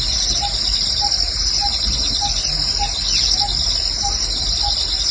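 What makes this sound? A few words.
insects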